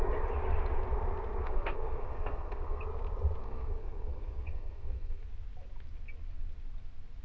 Laan van Meerdervoort, Den Haag - hydrophone rec from the bridge
Mic/Recorder: Aquarian H2A / Fostex FR-2LE
The Hague, The Netherlands, April 2009